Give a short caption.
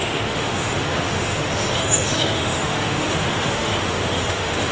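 Steady outdoor background noise with small birds chirping and giving short rattling trills now and then. Later on, a few sharp snaps and rustles of twigs as branches are handled.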